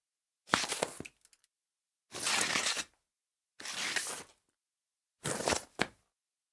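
A series of short slides on a tile floor: about six separate scraping skids, each under a second long, with short silences between. Around two thirds of the way in, one slide ends with a quick second scuff.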